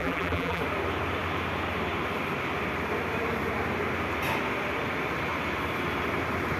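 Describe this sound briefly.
A machine, such as an engine, running steadily with a constant low hum.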